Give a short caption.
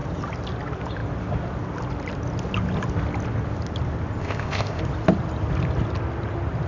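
Kayak paddling on calm water.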